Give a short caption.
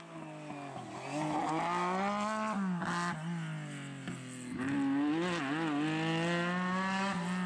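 Rally car engine revving hard past the spectators, its pitch climbing and falling again and again as the driver shifts gears and lifts off through the corner.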